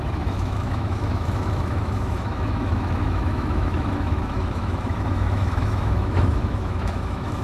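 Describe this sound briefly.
Punni Tohana 'Grain Cruiser' combine harvester running.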